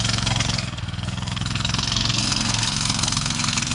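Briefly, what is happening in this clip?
Coleman BT200X minibike's small single-cylinder four-stroke engine running under load while ridden through snow.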